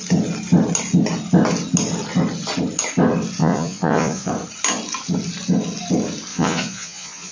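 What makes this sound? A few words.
spoon stirring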